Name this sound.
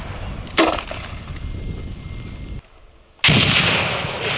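grenade launcher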